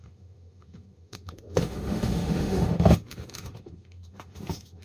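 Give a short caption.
Cardboard carton and plastic wrapping being handled as a stand fan is unboxed: flaps scraping and bumping, with the plastic bag around the fan parts crinkling. Irregular rustles and knocks.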